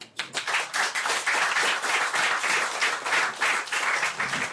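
Audience applauding, dense clapping that breaks out just after the start.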